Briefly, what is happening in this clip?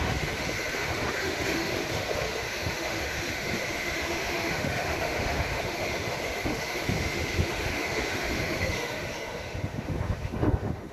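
A freight train of tank wagons passing close by behind an electric locomotive.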